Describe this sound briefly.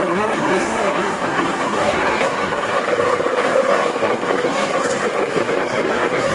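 An 81-717/714 'Nomernoy' metro train running through a tunnel, heard from inside the car: loud, steady running noise with a whine from the motors and gears, and occasional clacks from the wheels.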